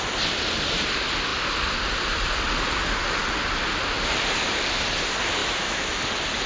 audresseles, meeresufer bei ebbe, brandungswind
am meeresufer bei ebbe, morgens, die wellenamplituden in rauschigen intervallen, dazu stetiger auflandiger wind
fieldrecordings international:
social ambiences, topographic fieldrecordings